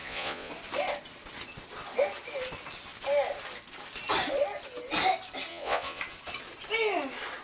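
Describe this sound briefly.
Indistinct voices talking quietly, with scattered rustles and knocks.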